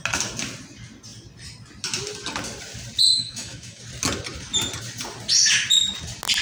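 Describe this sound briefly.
Caged lovebirds chirping: scattered short, high, squeaky chirps.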